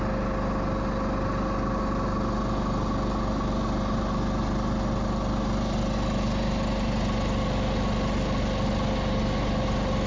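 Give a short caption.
John Deere 214 garden tractor's single-cylinder Kohler engine running at a steady speed, driving a front-mounted 37A snowblower that is throwing snow out of its chute.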